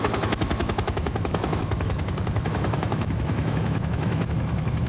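Helicopter flying low overhead, its rotor blades making a fast, even chop over a low rumble; the chop fades about three seconds in and the rumble carries on.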